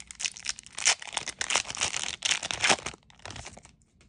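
Foil wrapper of a Magic: The Gathering booster pack being torn open and crinkled by hand, in irregular crackling bursts for about three seconds, then fainter rustling.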